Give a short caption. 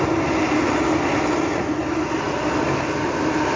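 Caterpillar 420E backhoe loader's diesel engine running steadily under load while the backhoe arm digs.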